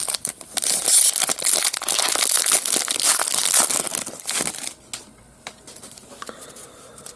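Foil wrapper of a 2021 Panini Mosaic baseball card pack being torn open and crinkled by hand: a dense crackling rustle for about five seconds, then only faint handling sounds.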